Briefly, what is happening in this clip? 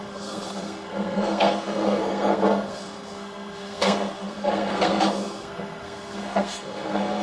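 Steady electrical hum from sewer inspection camera equipment.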